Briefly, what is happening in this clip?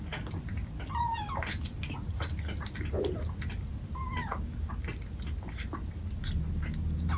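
A kitten suckling milk from a nursing bottle, with faint wet clicking and smacking throughout, while kittens let out about six short, high mews.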